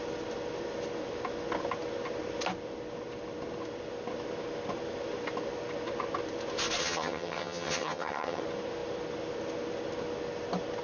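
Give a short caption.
Scattered clicks, knocks and short rattling bursts of a wooden cabinet door and its metal hinges being handled and fitted onto the cabinet frame, over a steady hum.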